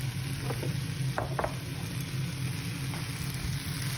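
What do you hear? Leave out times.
Chicken, mushrooms, green bell pepper and corn sizzling in a non-stick frying pan over a steady low hum, with scattered clicks as a wooden spatula stirs and knocks against the pan.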